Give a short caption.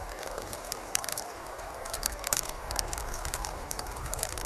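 A shovel and a rake working wet mud on snowy ground: soft scraping with many scattered crackling clicks, over a steady low rumble.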